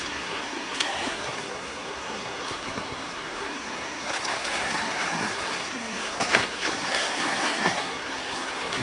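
Water sloshing as a person wades waist-deep through a pond, with sharper splashes in the second half as she lunges forward into the water.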